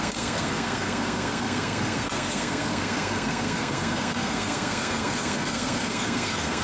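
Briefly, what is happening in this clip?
Bacon and onions sizzling in a frying pan, with scattered pops.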